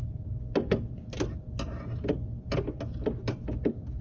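Irregular sharp clicks from the aim adjuster of an aftermarket HID projector headlight being turned by hand, coming faster in the second half, over a steady low hum.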